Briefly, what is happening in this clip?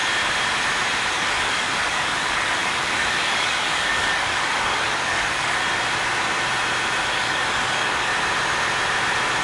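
Steady, loud engine-room noise from a container ship's running diesel machinery: the two-stroke main engine and auxiliary diesel generator sets. It is a dense, unbroken roar with a few faint, steady whining tones above it.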